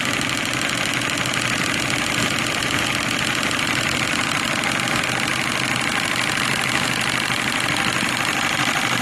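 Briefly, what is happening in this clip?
Stuart 10H single-cylinder model steam engine running steadily under steam, driving a small dynamo: a fast, even beat over a constant hiss.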